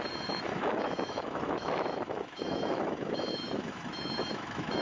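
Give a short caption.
ACE forklift's reversing alarm beeping in a steady, evenly spaced rhythm, over the forklift's engine working, which surges louder at times.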